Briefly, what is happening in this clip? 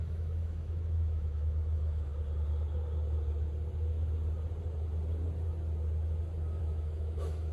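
Diesel engines of heavy trucks and other vehicles running close by in slow traffic.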